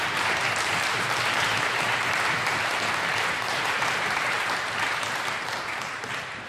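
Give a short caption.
Concert audience applauding the cellist and conductor onto the stage.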